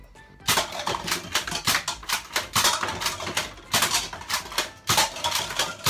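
X-Shot Twin Revolver foam dart blaster being cocked and fired in quick succession. Starting about a second in, a rapid run of sharp plastic clacks and snaps in clusters, with darts clattering against plastic cups and targets.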